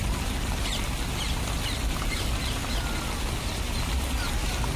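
Birds calling with short, falling chirps, about two a second, over a steady low rumble.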